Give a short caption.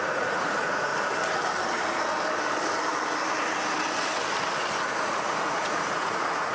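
Gauge 0 model train passing, an SBB Re 4/4 I electric locomotive model hauling freight wagons, a steady rolling noise from its wheels on the track against the hum of a busy hall.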